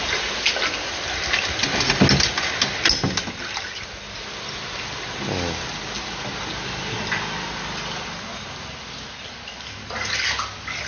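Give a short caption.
Water trickling and dripping.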